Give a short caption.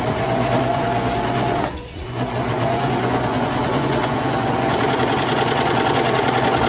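Baby Lock Vibrant serger stitching a seam.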